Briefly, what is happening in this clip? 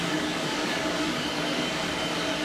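A steady machine drone from a running motor, carrying several held tones.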